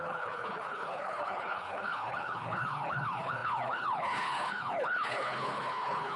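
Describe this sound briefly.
Fire engine sirens, several at once and overlapping.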